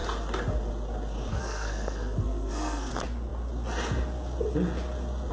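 Vegetable oil being poured from an upturned plastic bottle into a measuring cup: faint irregular ticks over a steady hiss, with one sharp click a little over two and a half seconds in.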